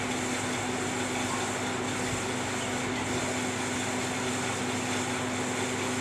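Steady background hum with a constant low drone and an even hiss, unchanging throughout.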